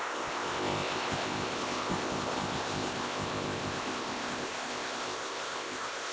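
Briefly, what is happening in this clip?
Ocean surf breaking on a sandy beach.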